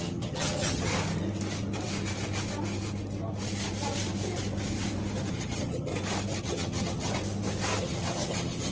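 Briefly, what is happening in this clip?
A steady low electrical hum with irregular rubbing and rustling noises over it.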